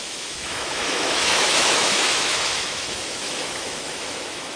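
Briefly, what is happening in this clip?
Small waves breaking and washing up a sandy beach.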